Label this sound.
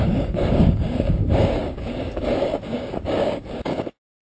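breathing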